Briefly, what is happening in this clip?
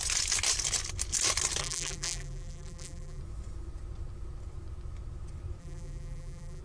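Foil trading-card pack being torn open by hand, its wrapper crinkling.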